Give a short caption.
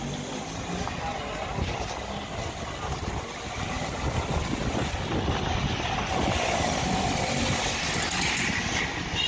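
Street traffic noise with a motorcycle coming along the street.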